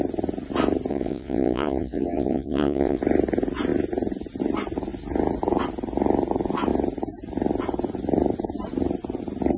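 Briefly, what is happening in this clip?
Oriental Shorthair cat purring: a steady run of rapid pulses.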